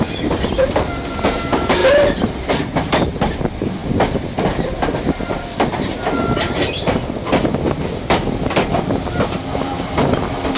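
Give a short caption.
Sleeper train running along the track, heard from inside the coach: a steady rumble with a rapid, irregular stream of clicks and knocks from the wheels over the rails, and brief high wheel squeals several times.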